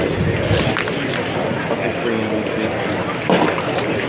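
A pitched baseball smacks into the catcher's leather mitt once, sharply, about three and a half seconds in, over steady background chatter of people talking.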